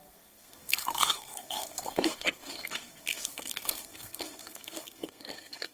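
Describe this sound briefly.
Crunchy chewing of batter-fried crispy chicken.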